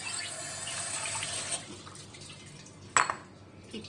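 Water running from a tap for a little under two seconds, then a single sharp knock about a second later.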